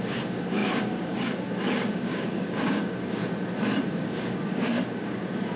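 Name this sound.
fountain pen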